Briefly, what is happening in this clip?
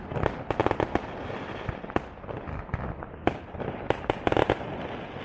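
Fireworks going off: a series of sharp bangs.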